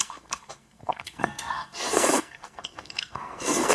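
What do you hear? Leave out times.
Close-miked chewing and biting of thick noodles and meat in sauce: many short wet mouth clicks.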